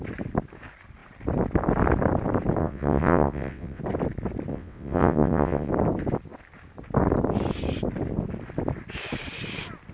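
Gusty wind buffeting the microphone, mixed with leafy crop rustling as someone walks through it, coming in irregular surges about a second long with short lulls between.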